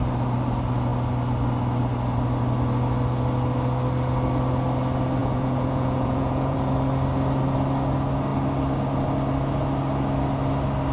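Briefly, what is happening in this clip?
Porsche 718 Boxster GTS 4.0's 4.0-litre flat-six running at steady cruising revs, an even engine note over road noise.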